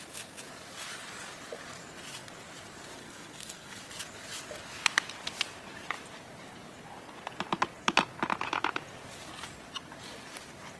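Hand-held berry scoop raking through wild blueberry bushes: leaves and sprigs rustling, with two short runs of sharp clicks from the scoop's tines, about five seconds in and again a couple of seconds later.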